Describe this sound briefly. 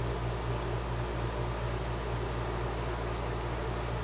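Model railroad diesel locomotives running along the track, a steady whir and hum that stays even throughout.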